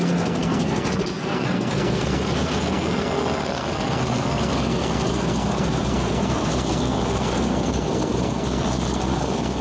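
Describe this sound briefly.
Hawker Hurricane's Rolls-Royce Merlin V12 engine and propeller droning in flight overhead.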